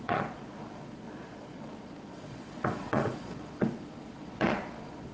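A few short, light clicks and knocks over a faint steady background: one just after the start, three close together around the middle, and a stronger one near the end.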